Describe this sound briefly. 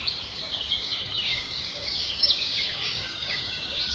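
Several small songbirds singing.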